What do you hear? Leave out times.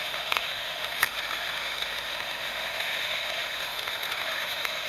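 Lego Technic 4x4's electric motor and plastic gear train whirring and clattering steadily as it drives over rough ground.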